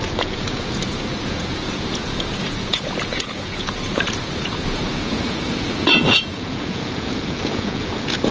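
Light clinks of dishes and utensils against cookware over a steady hiss, with two louder ringing clinks close together about six seconds in.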